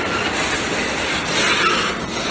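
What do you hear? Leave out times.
Intermodal freight train cars rolling past: a steady rumble of steel wheels on the rails, with brief high wheel squeals now and then.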